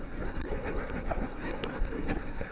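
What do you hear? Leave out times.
An electric beach cruiser's tyres rolling over loose rocks and gravel: continuous crunching with many small knocks and rattles from the bike as it goes over the bumps.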